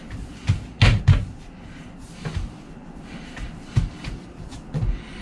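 Hands pressing and working a ball of pie dough on a countertop: a few dull thumps, the loudest about half a second in.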